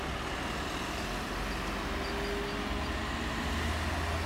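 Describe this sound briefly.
Street vehicle noise.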